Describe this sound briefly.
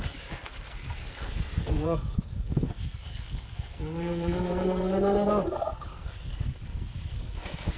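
Wind buffeting the microphone of a camera on a windsurf board at sea, a steady low rumble and flutter, with water rushing past the board.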